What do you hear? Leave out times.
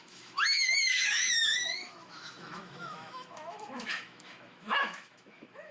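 Small house dogs barking in short single barks, three in all.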